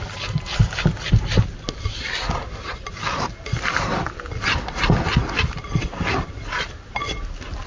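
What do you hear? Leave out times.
Mashed ripe plantain being mixed with corn starch in a glass bowl: soft stirring and squishing with irregular knocks against the bowl.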